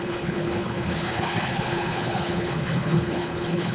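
A steady mechanical hum with one constant low tone over a rumbling noise.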